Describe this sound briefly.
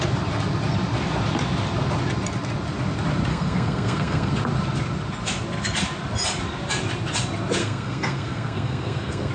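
Scattered metallic clinks and clacks as a steel battery-grid casting mould is opened and handled, over a steady low mechanical rumble.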